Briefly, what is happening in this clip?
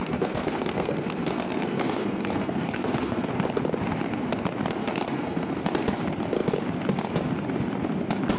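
Fireworks display in full barrage.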